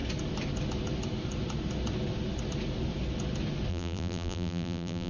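Light, irregular clicks from a computer mouse, a few a second, over a steady low room hum.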